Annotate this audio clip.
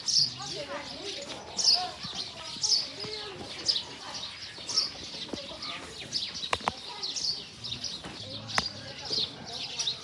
Sound effects > Natural elements and explosions
The natural sounds of a village in the morning from the countryside were recorded with an iPad and edited with Studio One DAW. eg: people's voices, birds' voices, the sound of a motorbike driving on the village road, the sounds of walking, the sounds of children.
birds, driving, field-recording, morning, natural, nature, voices, walking